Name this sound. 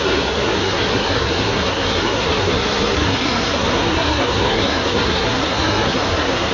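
dam spillway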